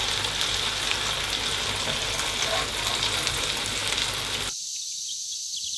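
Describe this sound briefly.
Breaded chicken cutlets sizzling and crackling as they shallow-fry in butter and olive oil in a frying pan.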